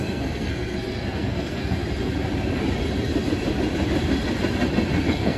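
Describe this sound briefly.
Freight cars rolling past: a steady rumble and clatter of steel wheels on the rails.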